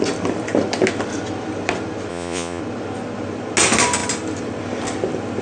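A utensil scraping and tapping against a mixing bowl as butter and flour are worked together into a beurre manié, with one louder, ringing clink about three and a half seconds in.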